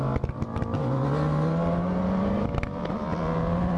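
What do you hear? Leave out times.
Motorcycle engine pulling hard through the gears. Its pitch climbs.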